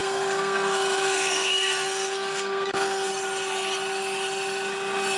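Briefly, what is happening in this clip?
Table saw of a combination woodworking machine running at a steady speed and ripping thin strips from wooden boards, the blade's cutting noise over a steady motor hum.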